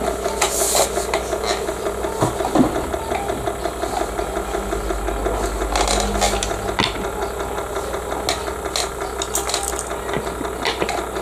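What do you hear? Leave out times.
Small electric motor of a rotating display turntable running steadily, humming with an even, fast rattling pulse and a few sharp light clicks.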